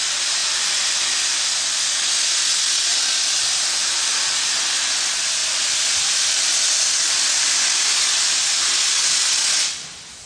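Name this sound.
steam locomotive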